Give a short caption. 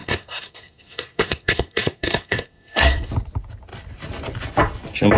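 A deck of tarot cards shuffled by hand: a quick run of small clicks as cards slap together.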